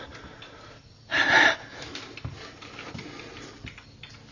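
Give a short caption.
A wooden interior door being handled and pushed open, with knocking and scuffing noise.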